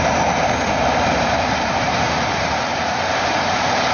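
Mini jet turbine on a Traxxas X-Maxx RC truck running loud and steady: a rushing jet noise with a high whine that climbs slowly in pitch.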